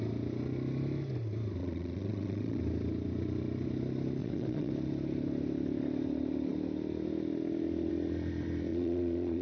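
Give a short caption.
Motorcycle engine running under way, heard from on the bike.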